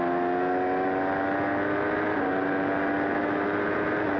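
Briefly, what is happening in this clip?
Aprilia RSV4 superbike's V4 engine running hard through the gears. Its pitch climbs steadily and drops sharply at each gear change, several times over. A steady rush of wind noise at speed lies beneath it on the onboard microphone.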